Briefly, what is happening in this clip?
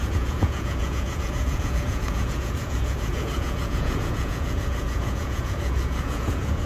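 Electric plush flopping-fish cat toy running on carpet: a steady low hum from its motor under irregular rubbing and soft slaps as the fabric body and tail flap against the carpet.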